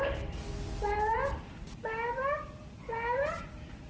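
Domestic cat meowing over and over: four calls about a second apart, each one rising in pitch.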